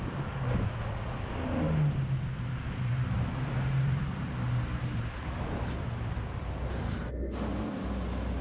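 Sea-Doo GTX 4-TEC personal watercraft engines running and revving up as the jet skis pull away, with the rushing of water from the jet wake. The sound breaks off briefly near the end and resumes as a steadier running drone.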